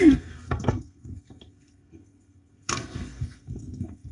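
Dressed chopped chicken, sweet potato and potato salad being mixed in a metal bowl with plastic paddles and by hand: soft wet stirring and light scraping in two short spells, the second and louder one about two and a half seconds in.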